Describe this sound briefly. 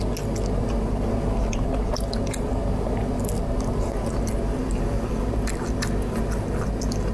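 Close-up eating sounds: wet chewing, biting and smacking as pieces of sauce-covered shellfish are eaten by hand, with many small sharp clicks throughout. A steady low hum runs underneath.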